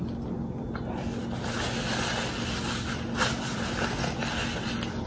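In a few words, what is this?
paper napkin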